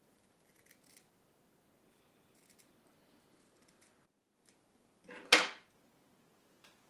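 Small fly-tying scissors snipping deer hair, a few quiet snips in the first half, amid faint clicks of handling. About three-quarters of the way through comes one much louder knock.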